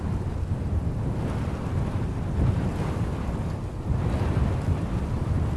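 Wind buffeting the microphone in the open: a low, gusting rumble that swells and eases, with a fainter rush of air above it.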